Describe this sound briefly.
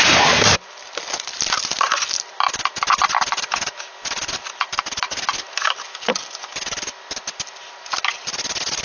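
Aerosol can of Flex Seal liquid rubber spraying a coat onto a cabinet floor.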